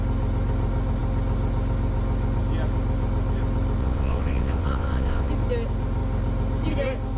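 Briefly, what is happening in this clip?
Tow truck engine running steadily with its PTO engaged for the hydraulics, with a steady hydraulic whine over the low engine drone.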